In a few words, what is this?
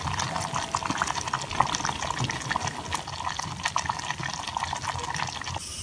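dal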